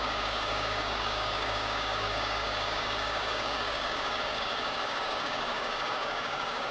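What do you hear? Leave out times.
Kearney & Trecker milling machine running with its cutter milling the side of a cast iron straight edge casting: a steady mechanical hum and whine of the cut.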